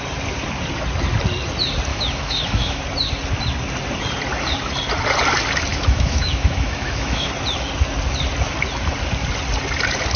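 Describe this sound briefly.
Shallow water sloshing around a man wading in waders beside a small aluminium jet boat.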